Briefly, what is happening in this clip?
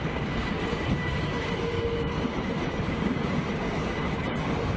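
Siemens Desiro ML (ÖBB Cityjet) electric multiple unit pulling out and accelerating away, its wheels rolling on the rails under a steady high whine.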